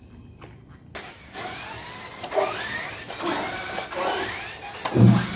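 Small electric motor of a homemade remote-control monster truck whirring into motion about a second in, its pitch rising and falling as it drives. There is a thump near the end.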